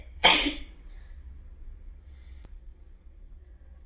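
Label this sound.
sneeze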